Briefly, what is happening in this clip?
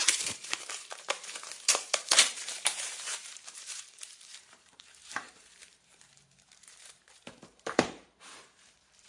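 Clear plastic shrink wrap being torn and peeled off a small cardboard box.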